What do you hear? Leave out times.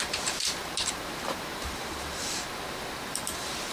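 Computer keyboard and mouse clicked and tapped irregularly, in short clusters of a few clicks with pauses between.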